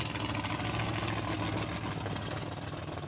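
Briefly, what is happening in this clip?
Drag-racing Chevy Nova's engine running at low revs, loud and steady with an even, choppy beat.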